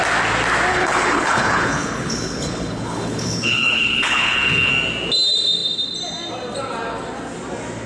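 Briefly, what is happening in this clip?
Basketball game sounds in a reverberant gym: voices shouting over the court.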